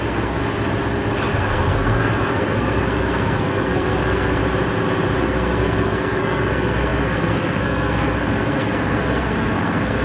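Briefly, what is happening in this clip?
EMD GP38-2 diesel locomotives, 16-cylinder 645 engines, idling steadily.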